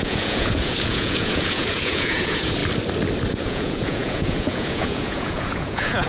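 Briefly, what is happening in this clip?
Surf washing over the shallows, with wind buffeting the microphone.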